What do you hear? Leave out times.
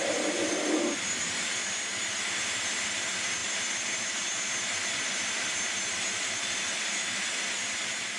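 A vacuum cleaner blows air through its hose into the inlet of a model beam engine cylinder to lift the piston. It is a loud, steady rush of air.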